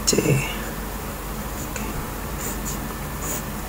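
Pen writing on paper: a few short, faint scratching strokes as symbols and lines are drawn.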